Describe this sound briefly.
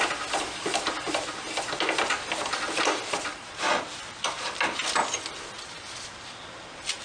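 Drill press running with a letter-S reamer cutting through a 4130 chrome-moly steel tube.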